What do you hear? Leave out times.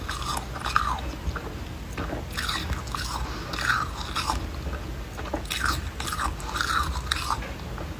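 Foam ice being bitten and chewed: repeated bursts of crunching and crackling as chunks are bitten off and broken up in the mouth.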